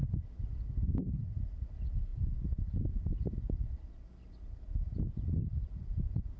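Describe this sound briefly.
Wind buffeting the microphone in gusts.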